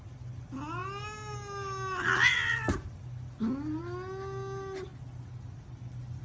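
Domestic cat giving two long, drawn-out meows, the first about half a second in and the second just before halfway, each rising at the start and then held. A short knock comes between them.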